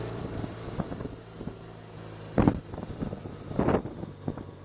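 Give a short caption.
BMW touring motorcycle's engine running steadily at cruising speed, with wind rushing over the helmet-mounted microphone.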